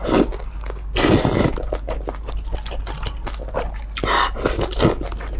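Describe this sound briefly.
Close-up eating sounds of cold noodles: repeated wet slurps as long mouthfuls of noodles are sucked in, mixed with chewing and mouth clicks.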